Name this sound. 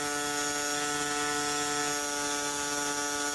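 model airplane engine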